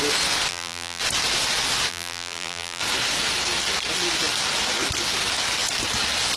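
Steady rain falling and hissing on the street, with a few sharp ticks of drops.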